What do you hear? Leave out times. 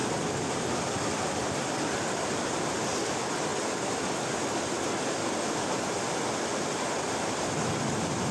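Steady rainfall, an even hiss, over a city of trees and rooftops.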